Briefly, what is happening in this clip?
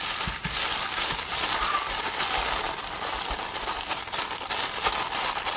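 Wrapping casing crinkling and rustling as it is unwrapped and peeled off cooled homemade sausages: a steady crackly rustle made of many small crackles.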